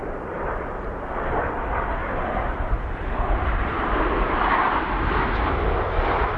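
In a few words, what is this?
aircraft engine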